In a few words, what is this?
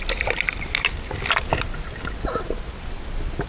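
underwater knocks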